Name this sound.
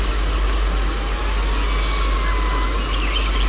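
lemur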